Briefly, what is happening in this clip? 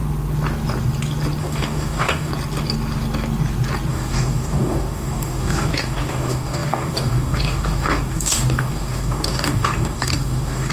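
Close-miked ASMR eating sounds: wet chewing and mouth smacks while eating soft spaghetti in tomato sauce, with frequent sharp clicks and a few louder ones.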